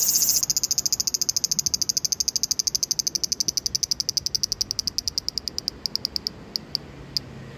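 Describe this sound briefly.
A cicada calling loudly. It starts with a few separate clicks.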